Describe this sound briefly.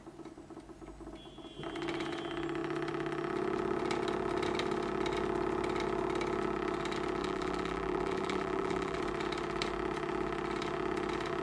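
Homemade free-piston Stirling engine running: its magnet-weighted power piston oscillating on the can lid with a rapid, steady buzzing rattle.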